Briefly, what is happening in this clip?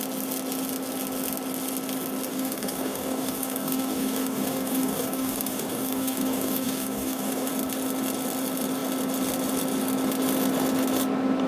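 Stick-welding arc burning a 7018 electrode at 120 amps DC: a steady crackling sizzle with a steady hum underneath.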